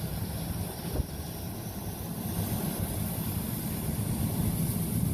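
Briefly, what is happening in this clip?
New Holland CR8.90 twin-rotor combine harvesting corn: a steady drone from its diesel engine and threshing machinery.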